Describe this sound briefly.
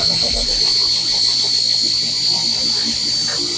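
Craftsman 113.226680 table saw with an 80-tooth plywood blade ripping a long board: a steady high whine from the blade and motor under load, with cutting noise, its pitch wavering a little later on. The saw is under-powered for the cut and the board is pinching the blade.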